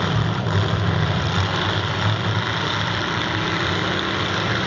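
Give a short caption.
Several demolition derby cars' engines running and revving together, their pitches rising and falling, with a few sharp bangs of cars colliding.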